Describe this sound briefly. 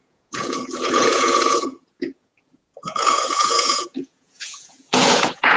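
Sipping a drink through a plastic straw from a large cup.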